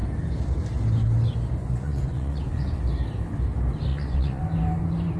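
Small birds chirping in many short high notes, coming more often after about one and a half seconds in, over a steady low hum.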